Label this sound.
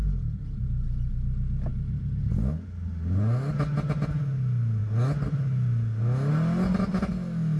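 car engine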